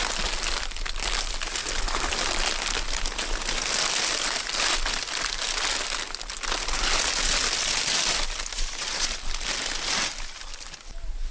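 Frost-covered plastic sheet crinkling and rustling as it is pulled off and bundled up from a motorcycle, in bursts with short pauses, dying down about nine and a half seconds in.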